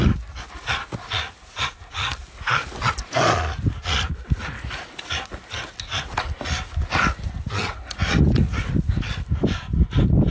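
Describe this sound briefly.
Dog panting rapidly and hard while it tugs on a rubber ring toy, with close handling and rustling noise.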